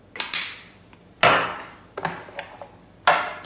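Five sharp knocks and clacks of kitchen things handled on a hard countertop, the loudest about a second in: a bottle set down and a plastic tub and lid handled.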